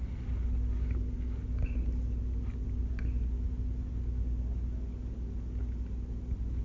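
A steady low hum with a constant faint tone above it, and a few faint clicks in the first half.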